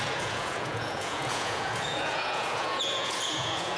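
Badminton play in a large hall: sharp racket hits on shuttlecocks and shoe squeaks on the court floor, over the steady chatter of many voices.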